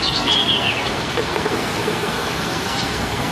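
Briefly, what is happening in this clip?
Steady outdoor background noise with small songbirds calling.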